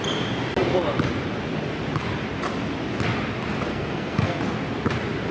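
Basketball bouncing on a hardwood gym floor and off the rim during shooting practice, with irregular thuds in a reverberant hall.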